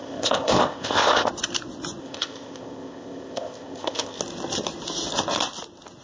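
A parcel's yellow packing tape and white foam wrap being cut and pulled open by hand. There are loud rustling, tearing bursts about a second and a second in, then scattered scratches and sharp clicks.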